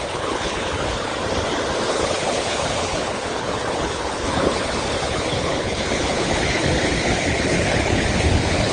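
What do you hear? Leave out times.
Ocean surf breaking and washing against a rocky shoreline, a steady rushing wash that swells and eases with the waves, with some wind rumble on the microphone.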